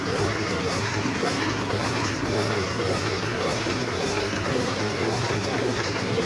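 High-speed paper cup making machine running, a loud, steady mechanical clatter with a fast, even rhythm from its cycling forming mechanism.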